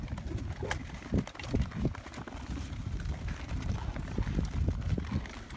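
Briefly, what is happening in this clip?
Several skaters on long touring skates striding on clear lake ice: blades scraping and clacking on the ice, with ski-pole tips knocking and clicking on it, in an uneven rhythm.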